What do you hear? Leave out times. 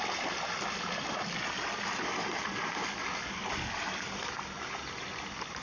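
Water splashing and sloshing as a dog wades into a lake and swims off.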